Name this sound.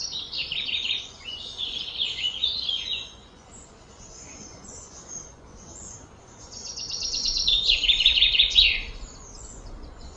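animal calls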